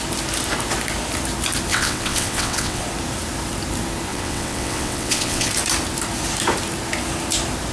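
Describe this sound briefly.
Hands lathering up goat milk soap, rubbing together with scattered small wet clicks of lather over a faint steady hum.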